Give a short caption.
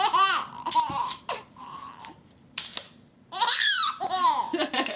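Baby laughing in repeated high-pitched bursts, with a few sharp clicks as a tape measure's blade is let go and snaps back into its case.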